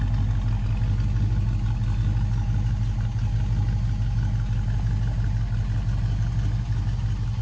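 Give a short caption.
1956 Ford F100 custom pickup's engine idling steadily through its exhaust, with a low, even note.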